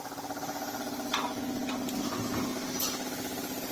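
Automatic steel wire mesh welding machine running: a steady mechanical hum with a fast, even rhythmic chatter, and a few sharp clicks, one a little over a second in and others around two and three seconds in.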